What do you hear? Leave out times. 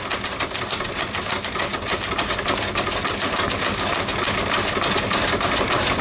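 Three Miller Junior Engineer SE-100 toy steam engines, one vertical, one horizontal and one beam engine, running together under steam: a rapid, uneven ticking from their moving parts that grows gradually louder.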